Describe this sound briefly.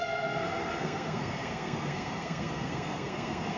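Freight train hauled by a Siemens Vectron electric locomotive passing through a station.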